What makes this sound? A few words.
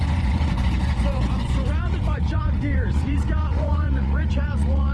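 car engine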